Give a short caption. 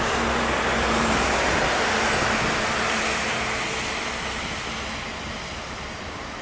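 Diesel commuter train climbing the grade out of a tunnel as it approaches.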